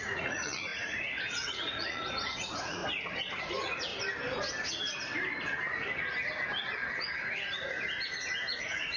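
A white-rumped shama (murai batu) singing among many other caged songbirds, a dense overlapping chorus of loud whistles, trills and chirps that never pauses.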